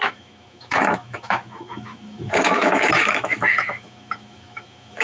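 Hands handling small plastic mini football helmets on a wooden tabletop: a few light clicks and knocks, a second or so of quick scratchy clattering in the middle, and one more click near the end.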